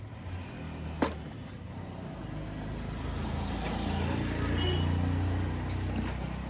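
Motor vehicle engine running close by: a low rumble that swells through the middle and later part and cuts off suddenly near the end. A single sharp click sounds about a second in.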